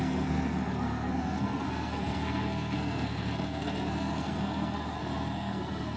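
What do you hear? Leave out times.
Sonalika DI-50 RX tractor's diesel engine running steadily under load as it churns a flooded paddy field with a rotary implement.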